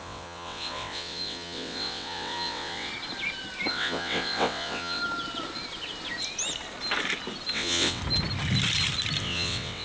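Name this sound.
rooster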